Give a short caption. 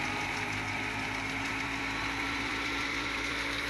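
Wheat thresher belt-driven by a Ghazi 65 hp diesel tractor, running at a steady working speed: a loud, even mechanical drone of the engine and the spinning threshing drum.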